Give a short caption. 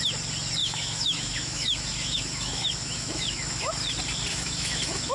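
Chickens: a stream of short, high, falling peeps, typical of chicks, with a few lower hen calls now and then, over a steady low hum.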